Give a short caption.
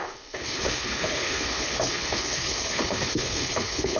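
Diced onion, bell pepper and tomato sizzling in a hot nonstick frying pan, with a spatula scraping and clicking against the pan and a ceramic bowl as the filling is scraped out. Two sharp knocks come first.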